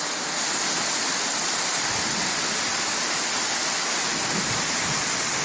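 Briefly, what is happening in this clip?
Torrential rain mixed with hail falling hard, a loud, steady, dense hiss.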